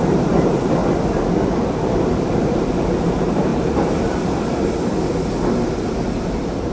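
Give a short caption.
R68A subway train pulling out of the station and running past on the platform track.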